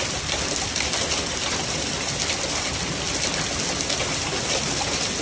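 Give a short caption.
Small hail falling steadily, a dense patter of countless tiny pellet impacts.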